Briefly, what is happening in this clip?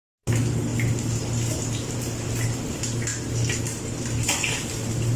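Chicken wings deep-frying in hot oil: a steady sizzle.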